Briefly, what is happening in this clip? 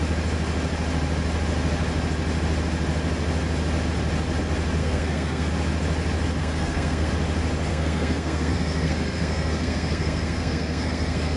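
Large band sawmill running steadily with a deep hum, its blade sawing a log into a wide slab.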